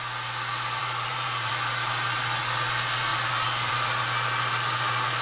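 Wall-mounted hair dryer with a coiled cord blowing steadily: a rush of air over a constant low motor hum, growing slightly louder over the first couple of seconds.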